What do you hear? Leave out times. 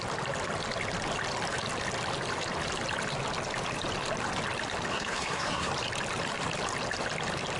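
River water running steadily, a faint even rush of flowing water.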